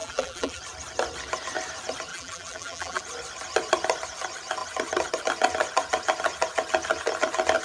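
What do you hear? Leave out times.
Euler's disk, a heavy metal disk, spinning and rolling on its edge on a mirror base. It makes a steady, fast, whirring rattle as the disk works against gravity, its spin slowly decaying.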